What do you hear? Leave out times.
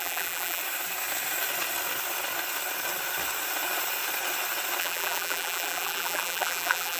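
Oudisstech (Mamicooker) cordless rechargeable blade coffee grinder running, its stainless steel blade grinding coffee: a steady motor whir.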